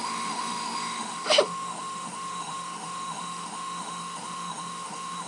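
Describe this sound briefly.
Creality 3D printer's stepper motors whining as the print head lays down the first layer.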